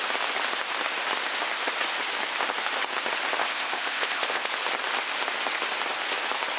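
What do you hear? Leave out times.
Steady rain, an even dense hiss of drops falling on leaves and surfaces.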